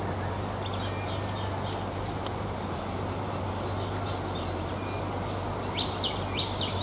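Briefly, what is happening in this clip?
Small birds chirping and calling with short high notes.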